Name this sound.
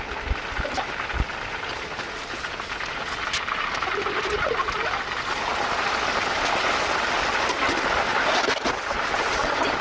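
deep fryer oil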